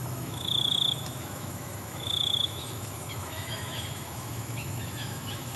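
Two short, high-pitched insect trills, the first about half a second in and the second about a second and a half later, over a faint low hum, with faint scattered chirps after them.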